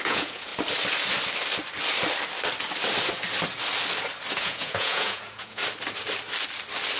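Tissue paper rustling and crinkling as a trainer is pulled out of its cardboard shoebox, with small knocks from handling the box and shoe.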